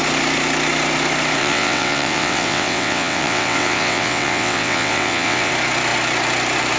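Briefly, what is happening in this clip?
Woodland Mills portable band sawmill running at full speed, its gas engine driving the band blade while the sawhead is pushed through a log.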